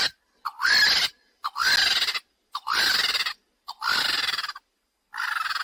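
Vulture calling: six harsh, raspy squawks, one about every second, each about half a second long.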